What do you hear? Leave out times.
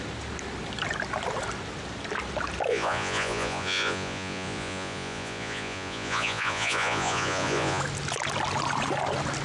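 Kayak paddle dipping into slow river water, splashing and dripping off the blades in short runs of strokes, with quieter gliding stretches between them.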